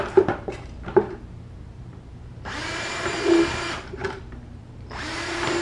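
A cordless drill runs in two bursts of about a second each, boring holes through a plastic 5-gallon bucket. Before it come a few sharp knocks and clicks from the bucket being handled.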